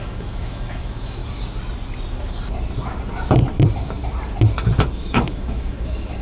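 Knocks and clicks from a carpet-covered lid panel being set back in place and a small pin fastener pushed into it: two knocks about three seconds in, then three sharper clicks, the last and loudest about five seconds in.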